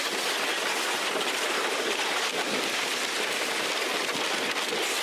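Sled sliding fast down an icy snow chute: a steady, loud hiss of the sled scraping over the ice, mixed with rushing air on the camera.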